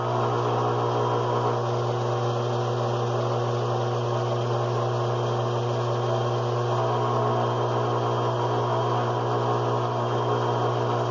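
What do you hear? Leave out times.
Metal lathe running under power while it turns a stack of soda-can aluminum squares down into washers: a steady hum with a strong low tone.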